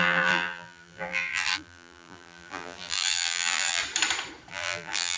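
Metal clicks and rattling in several short bursts, the longest about three seconds in, as a freshly assembled Ford flathead V8 short block is rotated on its engine stand and its crankshaft is turned by hand.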